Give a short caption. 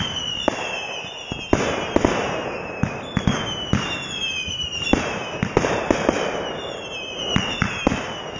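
Aerial firework cakes firing: a rapid run of sharp bangs as shells burst overhead, with short whistles falling in pitch between them.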